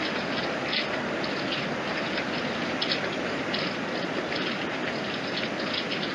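Steady low hiss from a home security camera's microphone, with faint, short scratchy ticks every second or so; the clearest comes about a second in.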